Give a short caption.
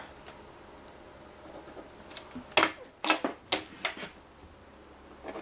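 Light clicks and taps from handling a tape measure against a white plastic fan shroud while measuring and marking it.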